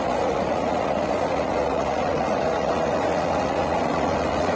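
Tractor-powered Santosh soybean thresher running at full speed with a steady, dense mechanical drone.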